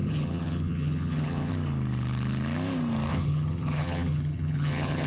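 Engine of a Formula Offroad unlimited-class buggy revving up and down over and over, about once a second, as the throttle is worked on a steep climb.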